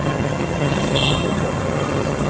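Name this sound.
combine harvester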